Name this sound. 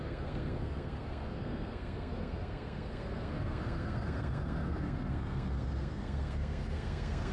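traffic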